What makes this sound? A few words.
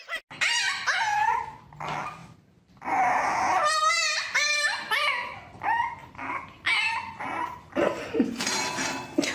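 dog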